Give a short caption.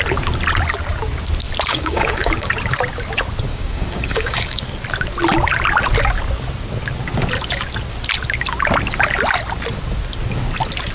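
Canoe paddling on calm lake water.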